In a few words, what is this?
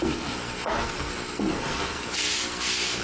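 spray can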